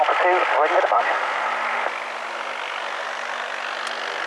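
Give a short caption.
Air traffic control radio on an airband scanner.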